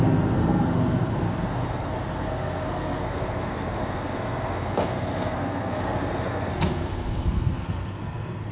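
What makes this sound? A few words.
snow blower truck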